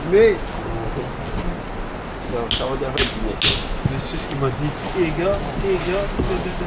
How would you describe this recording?
Trail makers craft a new trail through the hills alongside the Saguenay Fjord, working with granite they hammer to fill in between each step.